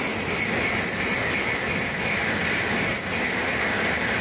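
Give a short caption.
Tokaido Shinkansen high-speed trains passing at speed.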